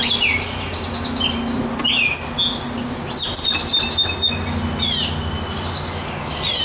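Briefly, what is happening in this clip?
Wild birds chirping and calling.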